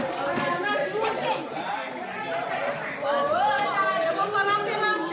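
Speech only: several people talking at once in overlapping chatter, with voices louder in the second half.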